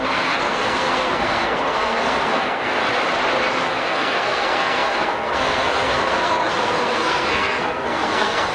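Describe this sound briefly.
Case 850B crawler dozer's diesel engine running steadily as the machine works a dirt pile, with a steady tone riding over the engine noise.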